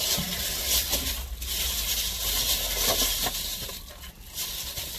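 Crinkling and rustling of food packaging, with scattered sharp crackles, over a steady low hum.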